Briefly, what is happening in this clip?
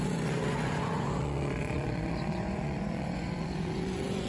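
City road traffic: cars and motor scooters running and passing close by, a steady engine drone with pitches slowly shifting as vehicles go past.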